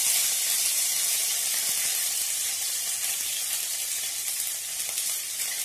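Hot oil sizzling loudly in a steel pan just after fresh curry leaves were dropped into the tempering of mustard seeds, dals, cumin and garlic. The sizzle eases slightly as it goes.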